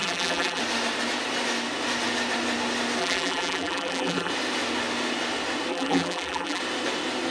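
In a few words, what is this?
mixer grinder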